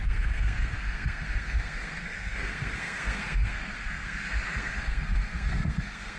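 Small sea waves lapping and washing onto a sandy beach in a steady hiss of surf, with wind buffeting the microphone in an uneven low rumble.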